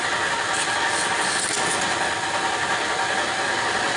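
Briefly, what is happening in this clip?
Tarot cards being laid out on a desk.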